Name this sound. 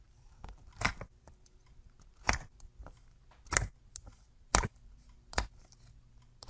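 slime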